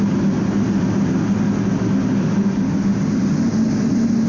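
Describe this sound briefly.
Steady in-flight cockpit noise of an A-10 Thunderbolt II, from its two TF34 turbofan engines, with a constant low hum that does not change.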